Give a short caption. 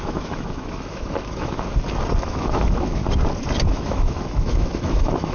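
Dirt bike being ridden over a rough dirt trail: its engine runs under steady wind noise, with frequent short knocks and clatter from the bumps.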